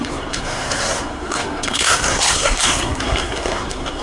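Crisp papad being bitten, crunched and chewed by hand-fed mouthfuls: scattered crackles with a quick run of three or four loud crunches about two seconds in.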